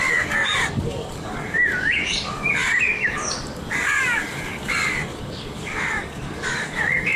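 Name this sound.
crow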